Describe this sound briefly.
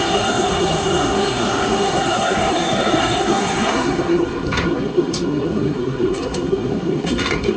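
Power hammer running with a steady motor whine.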